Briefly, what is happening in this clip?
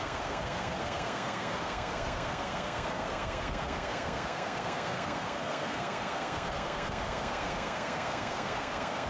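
Swift floodwater of a river rushing steadily, an even unbroken rush of current.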